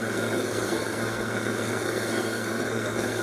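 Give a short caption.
Cold-cut chop saw running steadily, its slow-turning toothed circular blade cutting through a metal bar clamped in the vise.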